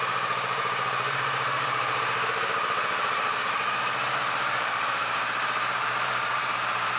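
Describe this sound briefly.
2017 Kawasaki Ninja 650's parallel-twin engine started after a few clicks and a brief faint hum.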